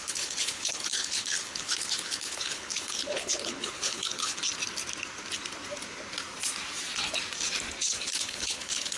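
Close-miked chewing and crunching of chocolate snacks: a dense run of small crackling, clicking mouth sounds, with a little wrapper crinkling.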